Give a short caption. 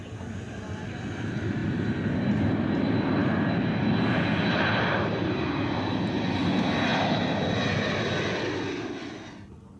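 Turbofan engines of twin-jet airliners at takeoff power: an Airbus A320-family jet.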